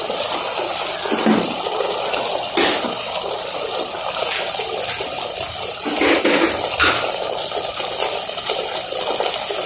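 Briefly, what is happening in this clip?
Pot of chicken and white-bean stew in tomato sauce simmering, a faint steady hiss broken by a few short, sharp pops and knocks.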